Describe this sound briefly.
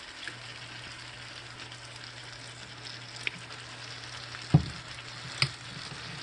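T-bone steaks sizzling in a hot cast iron skillet.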